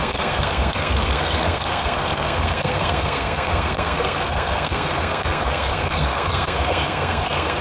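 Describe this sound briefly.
Steady rushing of river water, with sharp crackles and pops from salmon grilling over wood-fire coals.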